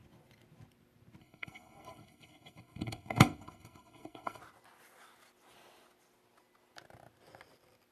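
Hands handling the plastic shell of a BIC Wite-Out correction tape dispenser: faint rubbing and small ticks, with one sharp plastic click about three and a half seconds in.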